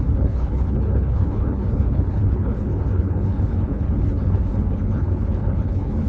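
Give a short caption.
Steady low rumble of road and engine noise inside a moving Mitsubishi car's cabin at highway speed.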